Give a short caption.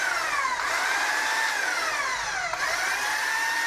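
Stihl HSE 52 electric hedge trimmer running with no load, its motor and back-and-forth blades giving a steady whine.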